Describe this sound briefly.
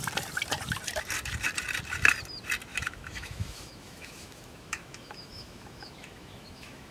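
Water poured into a cooking pot.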